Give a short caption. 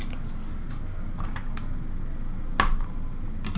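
Trading cards and rigid plastic card holders being handled: scattered clicks, taps and light shuffling, a few of the clicks with a short ring, over a steady low hum.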